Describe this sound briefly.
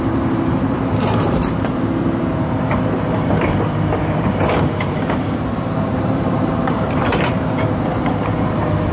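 Crawler excavator's diesel engine running steadily under working load with a faint hydraulic whine, while its bucket digs a road shoulder.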